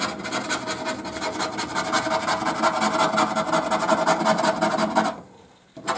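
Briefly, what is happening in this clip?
A coin scraping the silver latex coating off a paper scratchcard in quick, fine strokes.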